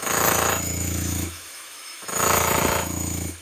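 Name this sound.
demolition hammer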